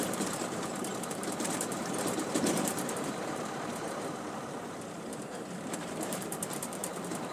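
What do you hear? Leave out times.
Truck cab interior while driving: the engine running under steady road noise.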